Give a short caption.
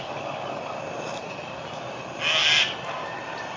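Black-collared starling calling.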